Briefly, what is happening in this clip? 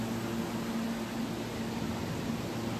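R32 subway train at the platform.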